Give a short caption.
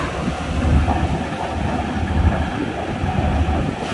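Strong wind buffeting the microphone in uneven low gusts, over the steady wash of rough sea against the ferry pier.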